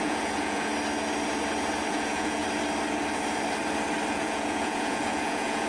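Steady hiss with a faint hum and no distinct events: the background noise of a transfer of silent 8 mm film.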